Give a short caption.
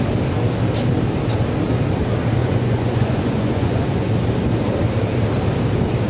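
Steady low drone of a ship's machinery, an even hum with a constant noise over it.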